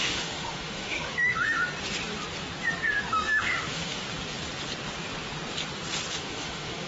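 A songbird gives two short phrases of quick whistled chirps between about one and three and a half seconds in. Soft rustling of soil and leaves being handled by gloved hands sounds underneath.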